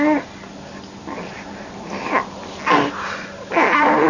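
A short, even-pitched cry at the very start, from the creature heard as Marie's baby, followed by quiet with a few faint soft sounds and one sharper short noise about three seconds in.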